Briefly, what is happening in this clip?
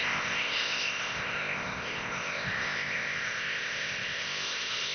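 Twin Pratt & Whitney Canada PW545B turbofan engines of a Cessna Citation XLS business jet running at taxi power close by: a steady jet hiss with high whining tones.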